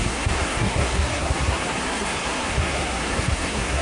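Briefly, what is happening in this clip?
Mountain waterfall rushing steadily as it cascades down a rock face into a small pool.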